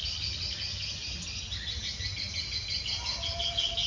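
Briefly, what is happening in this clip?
Insects trilling and birds chirping in a steady rapid chorus.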